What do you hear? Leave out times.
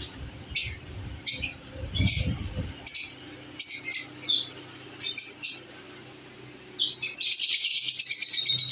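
Lovebirds chirping in a cage: a string of short, sharp, high chirps.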